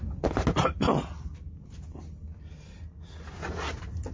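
Handling noise from a smartphone being picked up and handled close to the microphone: a quick cluster of knocks and rubbing about a second in, then quieter rustling, over a steady low hum.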